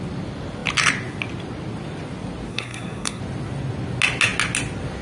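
Light clicks and taps of eggshell against eggshell and a small bowl as an egg is separated by hand, the white drained from the yolk: a few scattered clicks, then a quick run of four near the end.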